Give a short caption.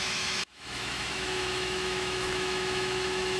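Fire engine's motor and pump running steadily, feeding water to the aerial ladder platform's monitor, with a low hum and a steady tone.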